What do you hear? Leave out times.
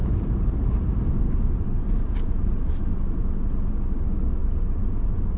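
Low rumble of a car's engine and road noise heard from inside the cabin.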